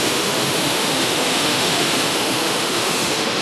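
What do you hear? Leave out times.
Waterfall water cascading over rocks.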